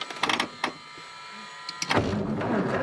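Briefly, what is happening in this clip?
A few clicks and knocks.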